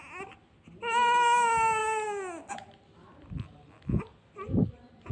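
A newborn baby crying: one long, loud wail about half a second in that drops in pitch as it ends. Then come a few soft, low thumps spaced about half a second apart.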